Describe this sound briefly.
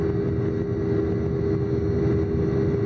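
Jet airliner cabin noise during the climb after takeoff: a steady engine drone with two close humming tones over a dense low rush of air and engine noise.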